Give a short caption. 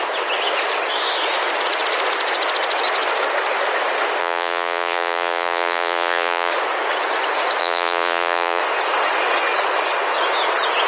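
Steady rushing background noise with no pitch or rhythm, with a few faint high chirps and two brief trills over it.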